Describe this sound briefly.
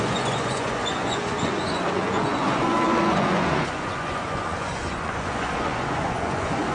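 Road traffic: motor vehicles running over a steady wash of background noise.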